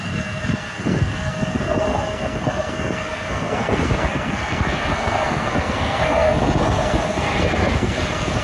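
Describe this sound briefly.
Airliner engines running with a steady whine over continuous rumbling noise.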